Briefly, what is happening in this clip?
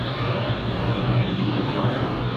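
Freight train passing close by at a level crossing, its car-transporter and goods wagons running steadily over the rails.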